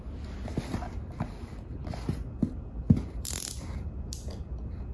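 A cardboard parcel being handled and opened: scattered light clicks and knocks, with a few short scratchy rasps from the packing tape being opened, at about three and a half and four and a half seconds in.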